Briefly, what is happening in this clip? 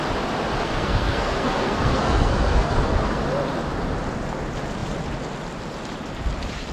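Steady rushing of wind and road noise on a moving motorcycle, with low buffeting of wind on the microphone here and there.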